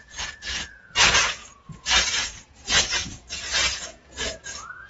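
Bouncing, rustling and scraping of a backyard trampoline mat as a person moves across it and drops onto it: a string of short noisy bursts, the strongest between about one and four seconds in. A faint high tone rises, holds and falls away under them.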